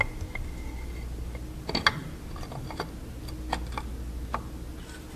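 Scattered light metallic clicks and taps as a water pump cover is handled and set against the motorcycle engine case, the sharpest about two seconds in.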